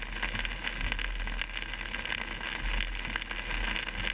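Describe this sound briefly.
Heavy rain on a moving car, heard from inside the cabin: a steady hiss of rain on the roof and windshield over a low road rumble.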